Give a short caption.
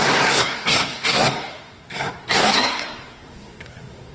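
Cordless impact wrench hammering, run in several bursts to spin out the transmission cross-member retaining bolts.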